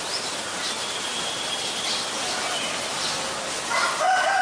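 A rooster crowing: one long crow that begins about four seconds in, the loudest sound here, over faint high-pitched chirps.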